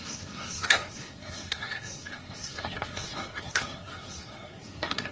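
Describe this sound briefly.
Irregular metallic clicks and rattles as a wooden snap trap's wire bail and coil springs are handled against a wire grill.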